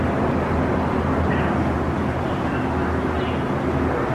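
Helicopter flying, a steady, really loud drone of rotor and engine.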